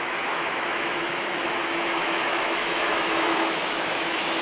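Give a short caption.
Boeing 777-200's twin jet engines at high power during the takeoff roll of a touch-and-go, a dense noise that grows steadily louder.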